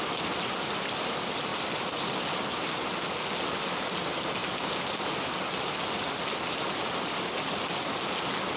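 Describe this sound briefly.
Steady, unbroken rain: an even hiss of falling drops with fine patter, weighted toward the high end.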